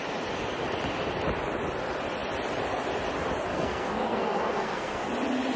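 Strong storm wind blowing in a steady rush, with wind buffeting the microphone.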